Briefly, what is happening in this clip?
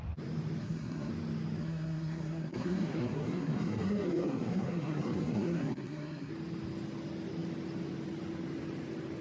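A low, steady engine-like hum holding a couple of steady tones.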